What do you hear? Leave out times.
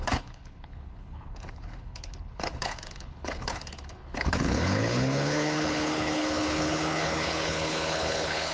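Yamaha YBR125 motorcycle's single-cylinder four-stroke engine being started.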